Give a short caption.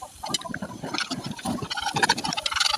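Metal knife blade scraping and tapping against a frying pan while scrambled egg and tomato are stirred, in quick irregular scrapes and clicks.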